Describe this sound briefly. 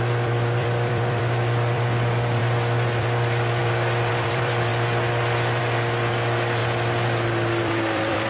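Small motorboat's outboard engine running steadily, heard from on board.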